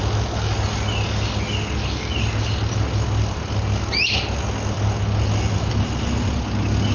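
Birds chirping faintly at a creekside, with one louder, quick rising bird call about four seconds in, over a low steady rumble.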